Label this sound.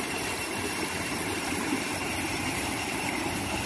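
ambient noise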